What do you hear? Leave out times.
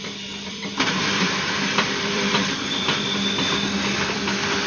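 Front-loading washing machine with a steady hum from the drain pump while the drum turns slowly.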